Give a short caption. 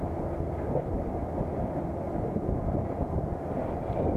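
Steady low drone of a fishing boat's engine, mixed with rushing wind and water noise.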